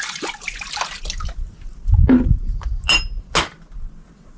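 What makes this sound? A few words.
pouring water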